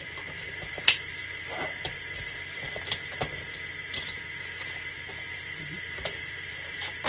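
Fiskars sliding paper trimmer cutting black cardstock: a short swish of the blade through the card at the start, followed by scattered clicks and taps as the trimmer and the cut card are handled. A steady faint high hum runs underneath.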